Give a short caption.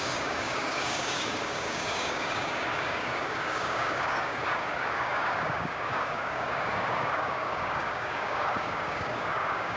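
A pair of British Rail Class 31 diesel locomotives, their English Electric V12 engines running loud and steady as they haul a train of loaded hopper wagons past and away.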